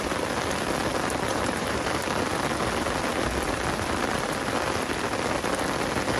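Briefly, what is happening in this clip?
Heavy rain pouring steadily onto open water and drumming on the fabric umbrella overhead, a dense, even hiss that neither builds nor eases.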